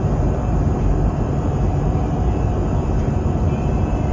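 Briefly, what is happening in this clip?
Steady drone of a passenger jet's cabin in flight: turbofan engines and rushing air heard from inside at a window seat, deep and even, with a faint thin high whine on top.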